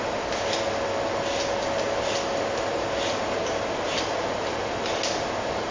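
Vegetable peeler scraping the skin off a cucumber in short repeated strokes, roughly one a second, over a faint steady hum.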